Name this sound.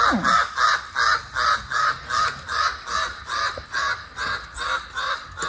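bird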